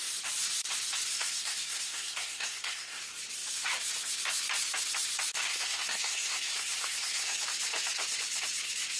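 Hand block sanding dry on the primed roof of a 1969 Chevy Chevelle: sandpaper on a block rasping over the primer in quick back-and-forth strokes, a steady scratchy hiss. This is the block-sanding stage that levels the primer before paint.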